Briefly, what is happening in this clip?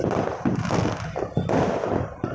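Fireworks and firecrackers going off all over a city at once: a dense, irregular stream of bangs and crackles that overlap without pause.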